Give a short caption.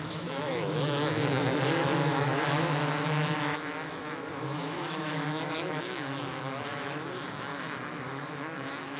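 Several two-stroke motocross bikes racing, their engines revving up and down through the gears as they pass, with several engine pitches rising and falling over one another.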